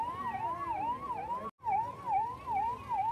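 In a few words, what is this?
siren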